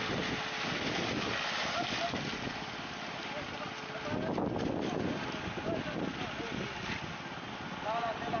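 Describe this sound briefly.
Construction-site noise during a wet concrete pour.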